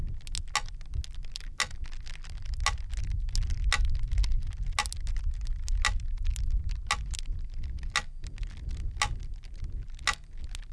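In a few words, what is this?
metronome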